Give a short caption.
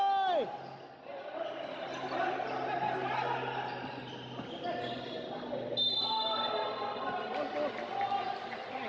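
A basketball being dribbled and played on an indoor hardwood-style court, with players and onlookers shouting and calling out, in a large metal-walled gym hall.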